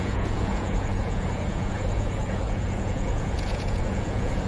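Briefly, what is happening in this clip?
City street traffic rumbling steadily.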